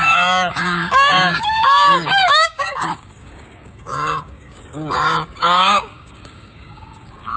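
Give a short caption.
A flock of white domestic ducks quacking loudly and repeatedly, many short calls overlapping in quick succession, with a brief lull a little past the three-quarter mark. These are hungry ducks begging for food.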